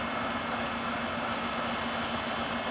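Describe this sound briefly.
Freight train wagons rolling past at a steady pace: a continuous noise of wheels on rails with several steady held tones over it.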